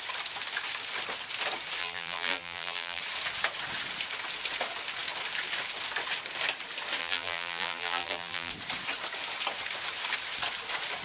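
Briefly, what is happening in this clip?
Small hail mixed with rain pelting down on grass, concrete and the house.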